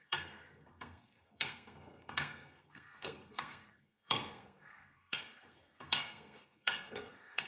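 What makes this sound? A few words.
potato masher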